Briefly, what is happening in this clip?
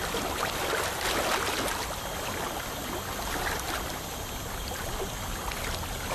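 Dental suction and the water spray of an ultrasonic scaler, a steady watery hiss and gurgle that swells now and then, while tartar is scaled off the teeth.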